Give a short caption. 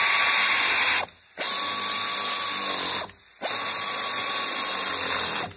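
Pneumatic air wrench running in repeated runs with a hiss and a whine that drops as each run stops, driving down the bolts of a fuel-tank sending-unit ring one after another.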